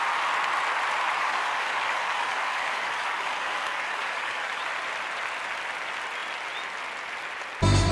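Audience applause, steady and slowly fading. Near the end it cuts abruptly to a live band playing, with guitar.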